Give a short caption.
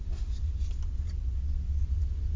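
Hands handling and fitting small 3D puzzle pieces.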